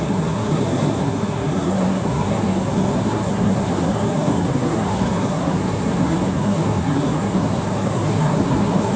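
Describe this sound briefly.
Evektor Eurostar ultralight's piston engine and propeller droning steadily in flight, heard from inside the cockpit, holding one even pitch throughout.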